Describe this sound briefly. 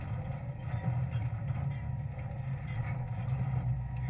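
Jeep engine running at low speed under load as it crawls over a rocky trail.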